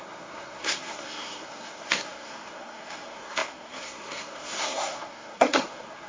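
A GoPro Hero 9 Black box being opened and handled: scattered clicks and knocks, a short sliding rustle about four and a half seconds in, then two sharp clicks close together near the end.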